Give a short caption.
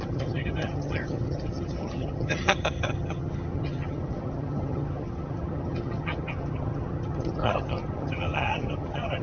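Steady low road and tyre rumble inside a Toyota car's cabin at highway speed on wet pavement, with scattered short ticks and knocks through it.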